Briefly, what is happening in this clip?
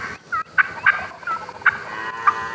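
Turkey yelping.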